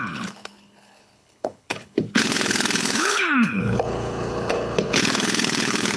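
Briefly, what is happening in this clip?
Pneumatic impact wrench run in reverse on the wheel lug nuts, hammering in several bursts with a rising and falling whine as the air motor spins up and down.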